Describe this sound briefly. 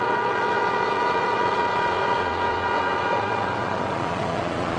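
Diesel-electric locomotive of the Seven Stars in Kyushu train (JR Kyushu DF200-7000) pulling slowly into the platform, its engine running with a low hum under the rumble of the wheels and cars.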